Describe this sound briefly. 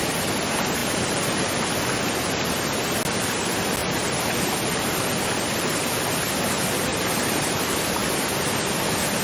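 Waterfall: a steady, unbroken rush of falling water, fuller in the low range.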